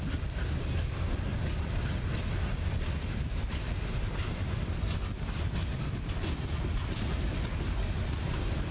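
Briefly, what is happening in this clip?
Loaded coal hopper cars of a freight train rolling steadily past, the continuous noise of steel wheels on rail.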